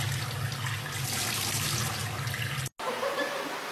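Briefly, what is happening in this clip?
Water running from a faucet into a stainless steel sink, with louder splashes as a baby chimpanzee's hand breaks the stream.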